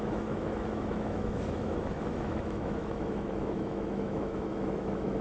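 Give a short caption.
Motorcycle engine running at a steady cruise, its note holding nearly constant with only slight changes in pitch, mixed with wind noise on the microphone.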